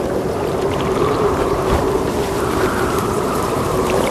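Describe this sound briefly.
Steady outdoor ambience from a film soundtrack: a low rushing noise that swells and fades gently, over a faint steady hum.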